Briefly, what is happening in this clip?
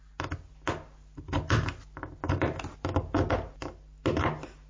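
LEGO Technic plastic parts clicking and snapping together by hand, with pins pushed into a beam and pieces tapping on the tabletop in irregular clicks and knocks.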